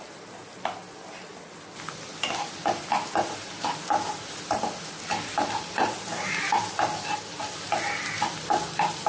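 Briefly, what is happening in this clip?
Eggs and shredded vegetables sizzling in a nonstick wok while a spatula scrambles them, its strokes knocking and scraping against the pan.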